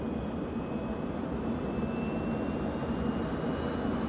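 Jet aircraft in flight: a steady rush of jet engine noise with a thin whine that slowly rises in pitch.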